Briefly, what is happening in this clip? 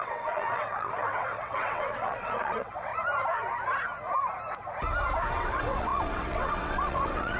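A chorus of many harnessed sled dogs barking and yelping over one another without a break.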